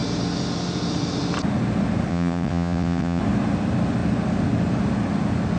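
Steady low background rumble. A high hiss stops abruptly with a click about one and a half seconds in.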